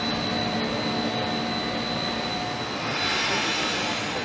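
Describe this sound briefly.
Blown film extrusion line machinery running: a steady mechanical drone and hiss with a thin, high, steady whine.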